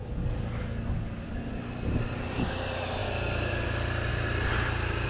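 Toyota Sienna's 3.5-litre V6 engine running steadily, just started after a crank-no-start. The mechanic suspects a bad ignition coil or a bad coil ground.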